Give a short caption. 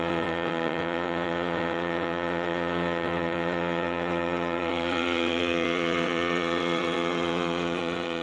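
Wooden fishing boat's engine running at a steady speed under way, with water rushing along the hull.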